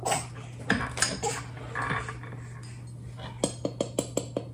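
Utensils and dishes clinking while mixing muffin batter in a bowl: scattered knocks, then a quick run of about six sharp taps about three and a half seconds in.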